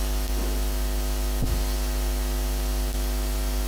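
Steady electrical mains hum, a low buzz with a ladder of overtones, picked up by the recording microphone. It is broken once, about one and a half seconds in, by a brief soft knock.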